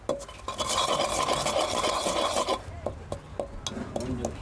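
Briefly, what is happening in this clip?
Long wooden pestle pounding peppercorns and seeds in a clay mortar.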